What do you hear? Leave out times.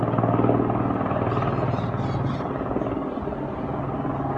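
Police helicopter flying nearby.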